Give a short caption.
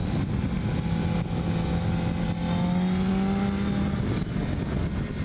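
BMW HP4's inline-four engine on board at track speed, its pitch climbing again and again as it pulls through the gears and dropping at each shift, under a heavy rush of wind and road noise.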